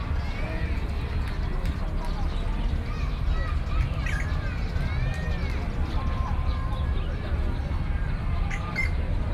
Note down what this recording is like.
Sitting in the park, Birdsong.Sunny afternoon, Please turn up the volume a little, Binaural recordings, Sony PCM D100 + Soundman OKM II